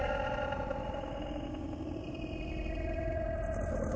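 An engine running steadily, its pitch drifting slightly up and down.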